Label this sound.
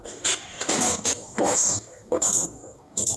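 movement noise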